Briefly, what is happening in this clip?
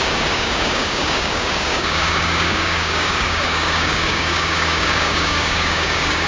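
Motorboat underway at speed: the outboard engine's steady drone under a constant rush of wind and water. The sound shifts slightly at a few cuts.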